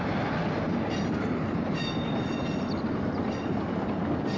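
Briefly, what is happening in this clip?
A passenger train running along the line: a steady rumble of wheels on rails, with a few brief high-pitched squeals from the wheels.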